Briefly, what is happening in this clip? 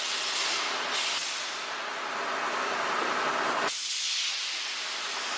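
Semi-automatic PET bottle blow moulding machine at work.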